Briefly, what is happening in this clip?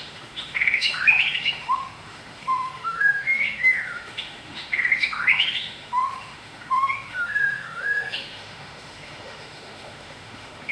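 Caged white-rumped shama singing the soft, chattering twitter that keepers call ngeriwik.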